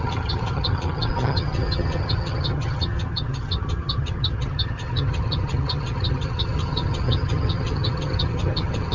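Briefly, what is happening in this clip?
Truck's diesel engine running while driving, a steady low rumble heard from inside the cab.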